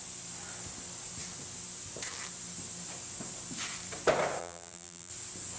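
Steady background hum and hiss, with a few light clicks and one sharp knock a little past the middle as small parts are handled on a workbench.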